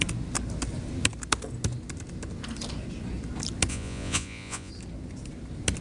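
Typing on a computer keyboard: irregular key clicks, a few of them louder than the rest.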